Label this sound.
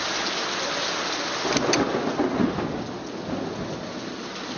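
rain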